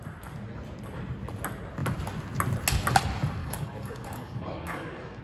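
Table tennis rally: the celluloid/plastic ball clicking sharply off the rackets and the table at an uneven rhythm, busiest about two to three seconds in.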